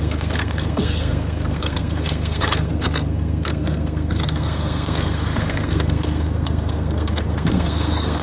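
Someone working a vending machine: scattered small clicks and light metallic jingling, with a sharper click about half a second in, over a steady low hum.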